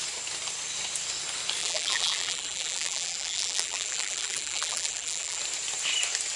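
Amazon rainforest birds calling faintly, short scattered chirps, over a steady high-pitched hum.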